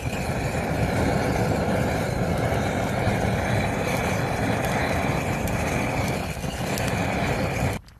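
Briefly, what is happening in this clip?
A vehicle driving.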